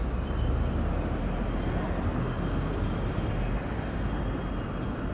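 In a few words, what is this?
background noise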